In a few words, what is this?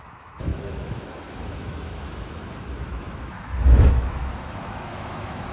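rain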